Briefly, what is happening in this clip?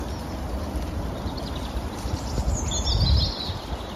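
Zwartbles sheep bleating.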